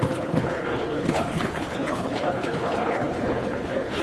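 A horse cantering on turf, its hoofbeats faint and soft under a murmur of voices.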